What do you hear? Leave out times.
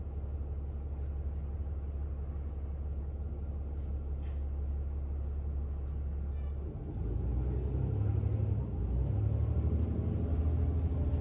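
Orion VII NG city bus heard from inside the cabin. The engine idles.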